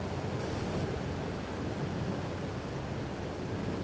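Water gushing skyward from a fire hydrant that a car has crashed into and broken open, heard as a steady, unbroken rush.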